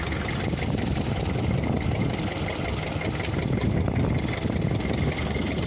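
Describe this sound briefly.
A wooden fishing boat's inboard engine running steadily, loud and close.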